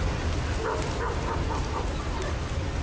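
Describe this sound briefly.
Skewered sausages sizzling over a charcoal grill, with occasional sharp crackles.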